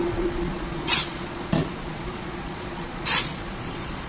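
Aerosol can of Tekoro waterproofing spray fired in two short hissing bursts, about a second in and again about three seconds in, with a light click between them.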